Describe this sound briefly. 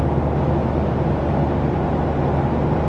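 Steady low drone of a jet airliner cabin in flight, with a constant engine hum underneath.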